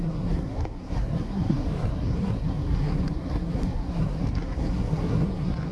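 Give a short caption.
Airbus A319 airliner taxiing, heard from inside the cabin: a steady jet-engine and airframe rumble with a constant low hum.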